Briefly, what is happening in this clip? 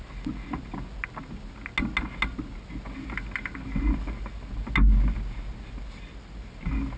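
Low, uneven rumble of wind buffeting a microphone mounted on a hang glider, with scattered clicks and knocks from the glider's frame and the pilot's harness as he shifts on the launch cart.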